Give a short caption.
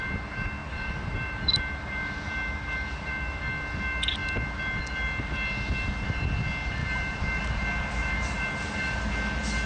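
BNSF double-stack intermodal freight train passing close by: the diesel locomotives go by first with a low rumble and a steady high whine.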